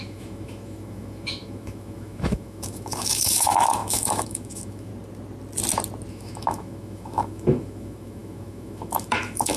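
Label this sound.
plastic film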